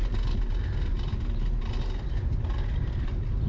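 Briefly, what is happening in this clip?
Wind buffeting the microphone of a bicycle-mounted GoPro, mixed with the bike's tyres rolling over rough asphalt: a steady, heavy low rumble.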